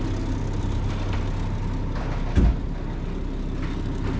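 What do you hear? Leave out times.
Ready-mix concrete mixer truck's diesel engine running steadily.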